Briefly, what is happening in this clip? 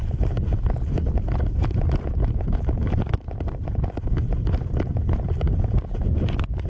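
Wind buffeting the microphone: a loud, steady low rumble with dense crackling throughout.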